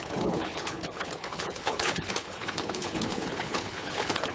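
Hail falling on a wooden deck and metal railing: a dense, steady patter of small hailstone impacts, many sharp ticks over a rushing hiss.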